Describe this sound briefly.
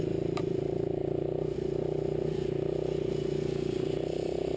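Small 65cc two-stroke dirt bike engine running hard at high, nearly steady revs, heard close up from the rider's helmet, with scattered knocks and clatter from the bike bouncing over the track.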